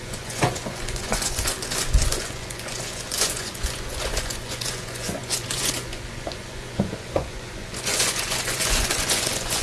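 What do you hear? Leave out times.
Packaging being handled while a speaker box is unpacked.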